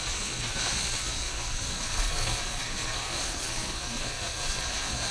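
Freight train cars rolling past: a steady rumble and hiss of steel wheels on the rails.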